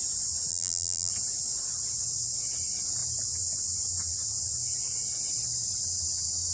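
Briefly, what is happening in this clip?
Steady high-pitched drone of an insect chorus, unbroken throughout.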